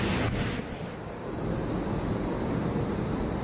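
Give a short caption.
Steady, loud rush of water cascading down a narrow rock chute, a small waterfall.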